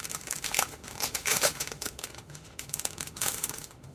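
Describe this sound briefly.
Foil wrapper of a Pokémon trading card booster pack being torn open and peeled apart by hand.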